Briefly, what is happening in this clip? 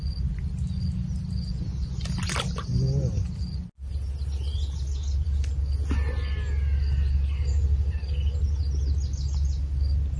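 Outdoor ambience.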